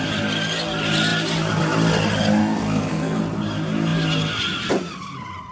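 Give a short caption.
A car doing burnout donuts.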